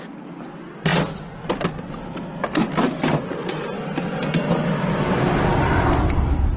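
Scrap metal clanking in the back of a minivan as pieces are handled and set into the load: one loud knock about half a second in, then several lighter knocks and rattles. A rushing noise with a low rumble then swells and fades over a few seconds.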